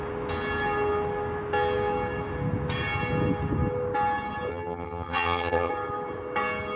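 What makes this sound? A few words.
church bell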